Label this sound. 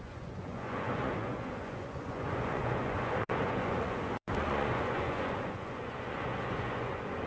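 volcano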